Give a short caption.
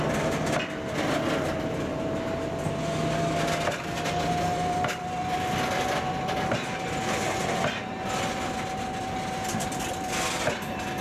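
An M62 diesel locomotive passing close by.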